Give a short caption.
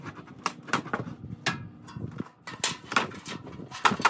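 Vinyl siding panels being unlocked and pulled off a wall: irregular clattering, knocks and plastic snaps throughout.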